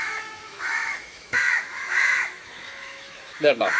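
A crow cawing: four short, harsh caws in quick succession.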